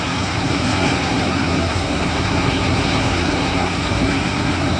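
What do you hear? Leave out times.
Heavy diesel engine of earthmoving machinery running steadily.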